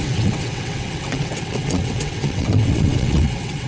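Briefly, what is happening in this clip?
Car driving slowly on a wet road in the rain, heard from inside the cabin: a steady low rumble of engine and tyres, with a few short knocks spread through it.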